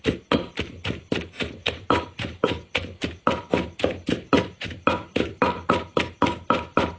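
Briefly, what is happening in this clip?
Pestle pounding grilled chilies, garlic and shallots in a clay mortar.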